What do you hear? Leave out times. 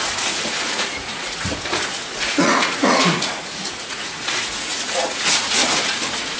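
Bible pages being leafed through in a quiet room, with scattered soft rustles and clicks.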